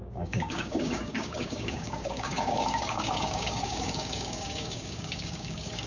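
Water pouring out of an upturned plastic bottle into a kitchen sink, the bottle swirled so the water drains in one steady twisting stream. The pour starts about half a second in.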